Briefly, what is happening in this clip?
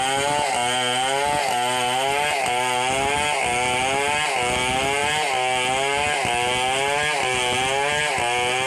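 Stihl 070 chainsaw's large two-stroke engine running under load as it rips lengthwise through a log.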